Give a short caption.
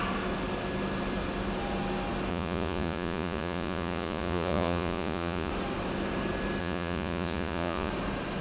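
Tacchella 1018UM cylindrical grinder running: a steady machine hum with an even low tone, unchanging in level.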